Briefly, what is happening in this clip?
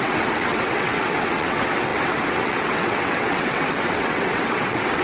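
Swollen, muddy stream in flood, rushing water churning over its bed in a steady rush of noise.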